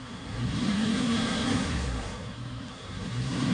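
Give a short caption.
Porsche 996 Carrera 4S flat-six engine starting through a DesignTek Valvetronic sports exhaust.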